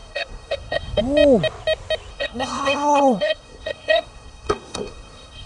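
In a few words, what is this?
metal detector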